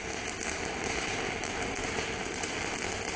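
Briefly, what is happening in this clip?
Stick-welding arc of a rutile-cellulosic coated electrode running a vertical-down weld, crackling steadily with many fine pops. It burns somewhat spattery, as the cellulosic coating does.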